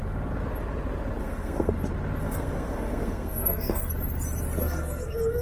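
Can-Am Maverick Sport 1000's V-twin engine running steadily at low speed, with two short knocks about one and a half and three seconds in.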